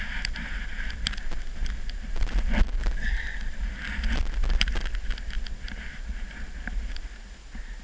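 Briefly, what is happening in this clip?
Snowboard sliding and carving through powder snow, a hissing swish that swells and fades with each turn, under heavy wind buffeting on a helmet-mounted action camera's microphone, with scattered sharp clicks.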